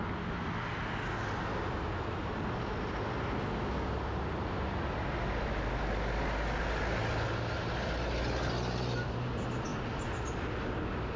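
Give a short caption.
Wind rushing over a GoPro's microphone while riding a mountain bike through road traffic, a steady heavy rumble.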